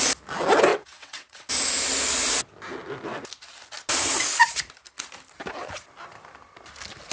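Helium hissing from a gas cylinder's valve into a rubber balloon in a few loud bursts during the first half. Lighter paper rustling and scissors snipping through newspaper follow.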